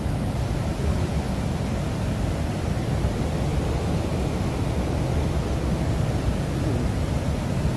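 The Bagmati River in full flood: a loud, steady rush of fast, churning muddy water heard from a bridge. The sound breaks off for an instant near the end.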